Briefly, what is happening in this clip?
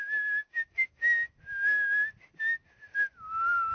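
A man whistling a tune by mouth into a clip-on lavalier mic.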